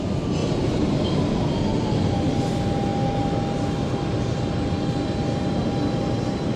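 Inside an R160B Siemens subway car: running rumble with the electric propulsion whine falling in pitch, then holding steady and stopping near the end as the train brakes to a stop.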